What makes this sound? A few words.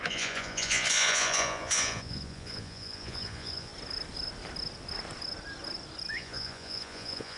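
farm gate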